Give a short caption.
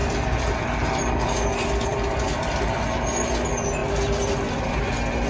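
Steady mechanical hum with a low rumble and a held tone that never changes.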